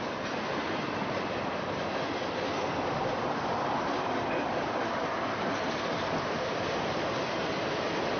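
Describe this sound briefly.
Freight train rolling across a steel girder overpass: a steady clatter of wheels on rail, with faint repeated clicks from the wheels passing over the rail joints.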